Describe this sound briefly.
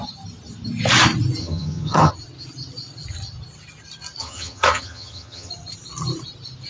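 Machete chopping and prying the coir husk off a sprouted coconut: sharp knocks of the blade several times, with rough tearing of the fibres between them.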